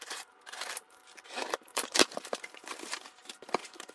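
Box cutter slicing through packing tape on a cardboard box and the cardboard flaps being pulled open: faint scattered scrapes, clicks and rustles.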